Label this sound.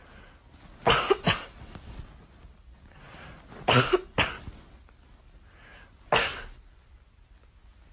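cough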